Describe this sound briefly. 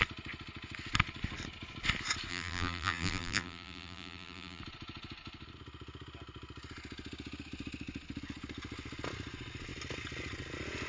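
Quad bike's single-cylinder engine idling with a steady, rapid pulse.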